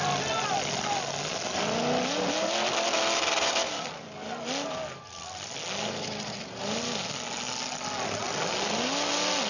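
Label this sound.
car engine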